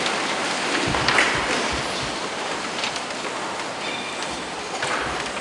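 Steady hiss of room noise in a large church hall, with a few soft knocks and shuffles about one and a half seconds in.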